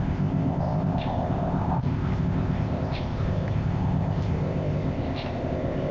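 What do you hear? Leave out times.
A steady, low engine hum with a constant pitch and overtones.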